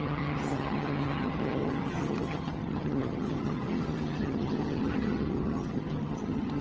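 A field of sports race cars running at speed, several engines blending into loud, continuous engine noise with overlapping engine notes.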